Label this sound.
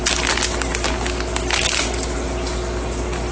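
paper packet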